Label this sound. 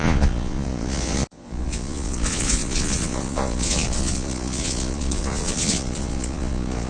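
squeeze bottle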